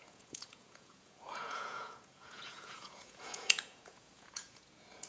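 Fork and knife working through a giant meatball and its thick chili sauce: soft squishing, with a few sharp clicks of metal cutlery, the strongest about three and a half seconds in.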